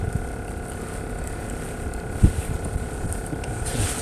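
Wind rumbling on the microphone over a faint steady hum, with one sharp knock about halfway through.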